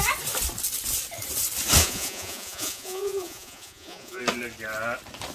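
Short snatches of a voice, with a single sharp knock about one and a half seconds in and a few soft thumps before it.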